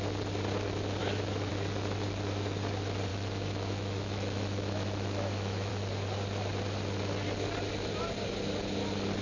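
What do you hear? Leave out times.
Propeller jump plane's engine drone heard from inside the cabin, a steady low hum.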